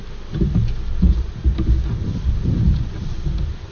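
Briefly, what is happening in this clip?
Carniolan honeybees buzzing over an open hive as frames are handled, under heavy, uneven low rumbling from handling noise on the microphone.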